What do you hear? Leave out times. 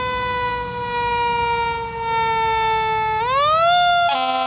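Fire engine and rescue truck sirens wailing, each cycle rising quickly and falling slowly.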